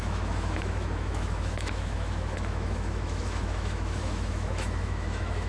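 A loud, steady low rumble with an even hiss over it, like a car's engine and tyres heard from inside the cabin, with a few faint clicks.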